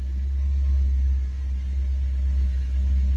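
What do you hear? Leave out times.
PCM ZR450 marine V8 in a Nautique wake boat idling steadily out of the water, run on a garden-hose flush supply.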